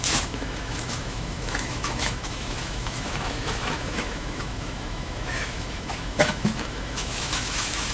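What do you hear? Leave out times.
Bubble wrap and plastic packing crinkling and rustling as foam-wrapped parts are handled and lifted out of a cardboard box.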